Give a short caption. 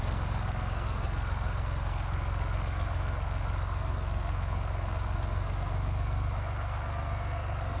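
John Deere 2240 tractor's diesel engine running steadily at low revs while its front loader pushes a heavy vehicle at walking pace.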